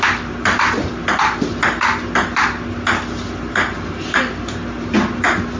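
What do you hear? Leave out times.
Table tennis rally.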